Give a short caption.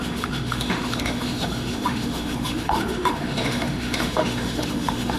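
A utensil stirring rice-flour and coconut-milk batter in a bowl.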